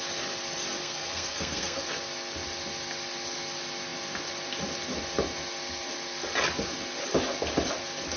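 Wooden spatula stirring sesame seeds through thick hot jaggery syrup in a kadai, with scattered scrapes and knocks against the pan from about five seconds in, over a steady mechanical hum.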